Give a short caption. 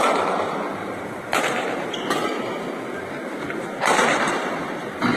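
Badminton rackets striking shuttlecocks.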